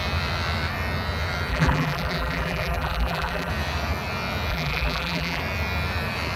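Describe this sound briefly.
Small cordless electric hair clipper buzzing steadily as it is run through a cat's long fur.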